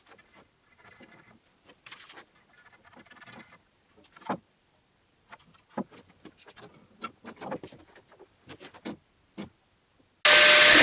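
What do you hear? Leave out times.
Scattered light clicks and taps of small metal parts being handled on a workbench.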